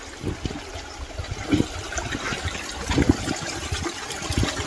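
Running water, a steady wash, with irregular low thumps scattered through it.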